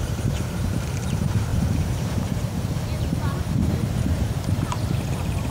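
Hoofbeats of a horse cantering on grass turf.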